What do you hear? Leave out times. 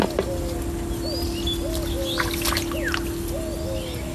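Rural pond-side ambience: birds chirping over a fast, evenly repeating low animal call and a steady low hum. A few sharp clicks stand out.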